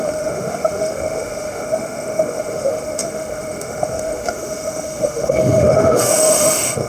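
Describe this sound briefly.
Scuba diver breathing through a regulator underwater.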